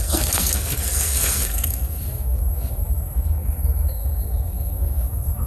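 Rustling and crackling in long dry grass during the first two seconds, over a steady low rumble of wind on the microphone, with faint bird chirps in the second half.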